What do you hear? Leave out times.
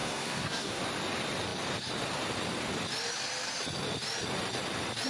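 Handheld power tool cutting through the ceramic tile layer of a counter top.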